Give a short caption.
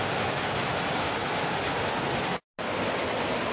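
Steady rush of river water running over rocks and small cascades.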